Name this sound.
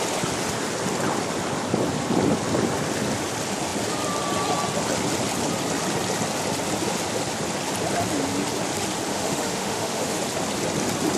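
water splashing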